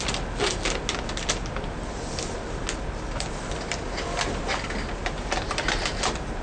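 A paper-and-plastic sterile peel pouch holding forceps being handled and peeled open, with scattered soft crinkles and crackles that come thickest near the end.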